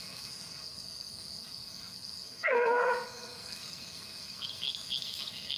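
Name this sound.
dog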